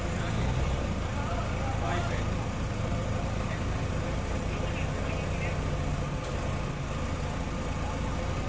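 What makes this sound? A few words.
backhoe loader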